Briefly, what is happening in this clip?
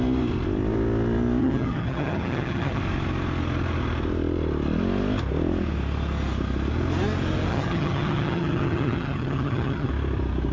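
KTM 250 XC-F dirt bike's single-cylinder four-stroke engine revving hard around a motocross track.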